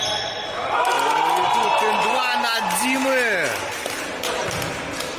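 A basketball being bounced on a gym floor, with voices shouting and calling over the play as a basket is scored, all echoing in a large hall.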